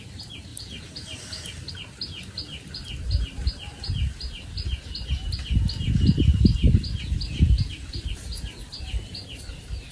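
A bird calling with a steady run of short high chirps, about three to four a second. Under it, an uneven low rumble on the microphone swells a little past the middle.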